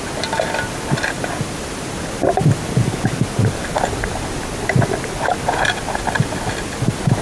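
Muffled underwater knocks and clicks, irregular and scattered, loudest in a cluster about two and a half seconds in, as a spearfishing diver moves through submerged branches.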